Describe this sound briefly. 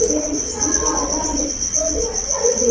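Crickets chirping in a continuous high trill, with faint voices talking in the background.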